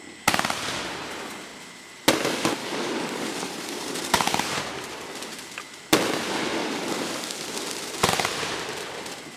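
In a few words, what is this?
fireworks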